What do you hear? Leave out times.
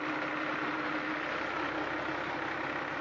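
HMT 3511 tractor's diesel engine running steadily, driving a PTO-powered generator, with a steady hum.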